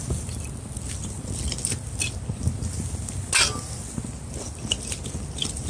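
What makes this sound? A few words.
wood stove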